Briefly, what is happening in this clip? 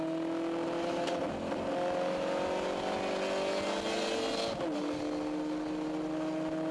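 Honda race car's four-cylinder engine heard from inside the cockpit under hard acceleration.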